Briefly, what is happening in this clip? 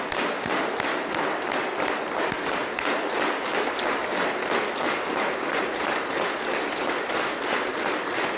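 A large audience applauding.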